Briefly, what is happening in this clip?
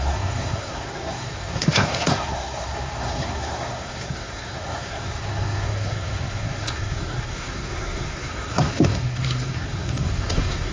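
Sharp snaps as a hybrid crocodile bites at its food in a plastic bin.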